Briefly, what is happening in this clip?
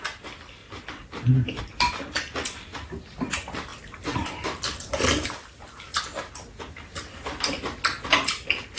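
Close-up eating sounds: wet chewing and lip-smacking on stir-fried cabbage, with chopsticks and spoons clicking against metal pans and bowls in an irregular stream.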